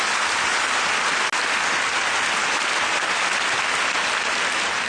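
Arena crowd applauding steadily after a figure skating program, with a brief dropout in the sound just under one and a half seconds in.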